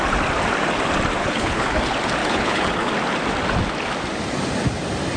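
Steady rush of sea surf breaking on a sandy beach, with gusts of wind buffeting the microphone.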